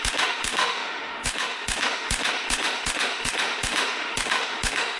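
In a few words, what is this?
carbine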